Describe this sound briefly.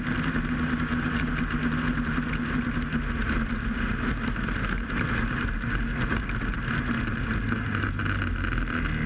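Snowmobile engine running at speed across the ice.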